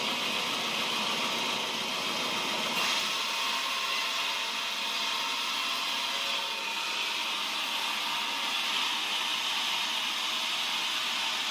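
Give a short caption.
Large sawmill band saw running steadily while a cempaka log, a soft wood, is fed through it: a continuous, fairly high-pitched rushing whine of the blade cutting.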